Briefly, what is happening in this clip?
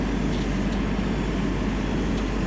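JCB 4CX backhoe loader's diesel engine running steadily, close up, while the hydraulics swing and move the backhoe arm and bucket. A few brief knocks stand out over the engine.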